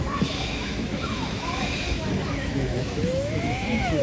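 Distant voices of people talking in the background, with a soft hiss that comes and goes.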